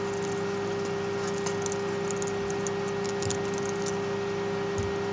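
Light clicks and scrapes of camera macro extension tubes being twisted and worked apart by hand at their stiff bayonet joint, clustered about one and a half seconds in and again near the end, over a steady faint hum.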